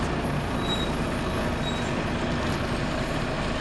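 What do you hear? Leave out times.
Alexander ALX300 single-deck bus heard from inside while under way: a steady engine drone with the hoover-like whine of its Voith automatic gearbox.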